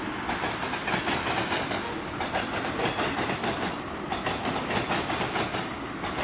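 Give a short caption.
Freight train tank cars rolling past at close range: a steady rumble and clatter of steel wheels on the rails.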